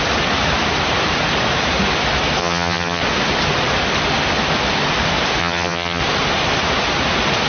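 Steady heavy rain falling: an even, continuous hiss of rain.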